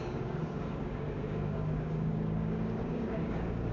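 A steady low hum over even background noise, with no distinct event.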